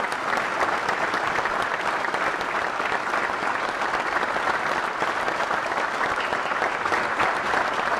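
An audience applauding, a dense, steady clapping that holds at an even level throughout.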